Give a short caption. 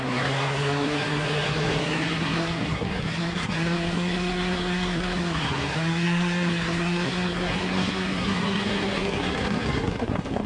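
Stinger-class dirt-track race car's engine running hard, heard from inside the car, over a steady rush of wind and tyre noise.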